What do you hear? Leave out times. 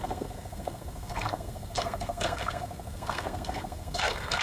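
Raccoon splashing and dabbling with its paws in shallow water as it feels for fish, an irregular run of short splashes.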